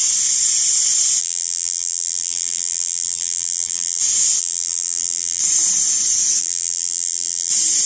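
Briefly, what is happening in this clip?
Large automatic sewing machine running as it stitches a leather panel: a steady, high-pitched hissing whir.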